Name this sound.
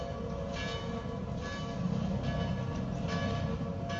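bell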